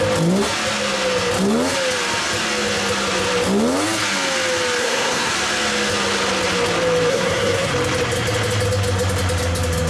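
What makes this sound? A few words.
go-kart engine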